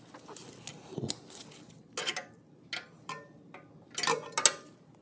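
Metal hand tool clicking and clinking against the rear disc brake caliper's mounting bolts as they are tightened: a scattered run of short, sharp clicks, loudest near the end.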